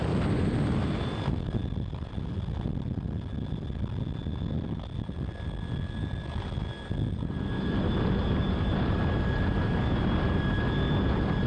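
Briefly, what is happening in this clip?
Military helicopter heard from inside its cabin in a hover: steady heavy rotor and engine noise with a high turbine whine.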